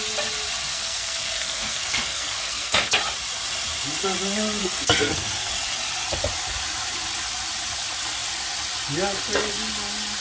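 Tap water running steadily into an aluminium saucepan in a stainless steel sink, filling it to the brim with a constant hiss.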